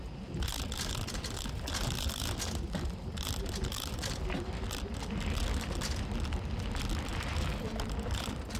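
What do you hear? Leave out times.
Mountain bike with a suspension fork riding along a dirt forest trail. There is a steady low rumble of tyres and motion, broken by irregular clicks and clatters as the bike rattles over bumps, twigs and leaves.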